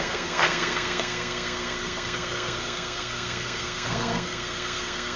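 Steady electrical hum over a faint hiss, with two faint clicks, one about half a second in and one near the end.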